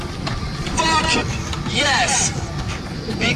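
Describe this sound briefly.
Several skaters' voices calling out and chatting in the open.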